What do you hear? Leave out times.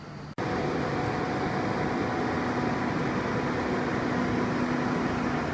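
Truck-mounted Komptech wood chipper running with a steady, loud mechanical drone and a faint whine.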